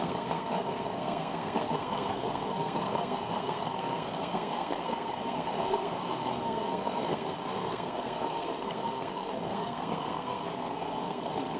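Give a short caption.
HO-scale model coal train running past: a steady rumble of the hopper cars' wheels rolling on the model track, mixed with the sound of the locomotive's onboard sound system.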